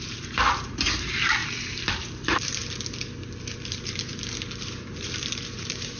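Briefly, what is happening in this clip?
Irregular crinkling and rustling of plastic, from a sauce packet being squeezed and disposable plastic gloves being handled.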